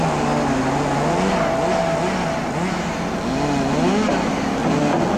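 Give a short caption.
Chainsaw engine revving up and down again and again as the throttle is worked.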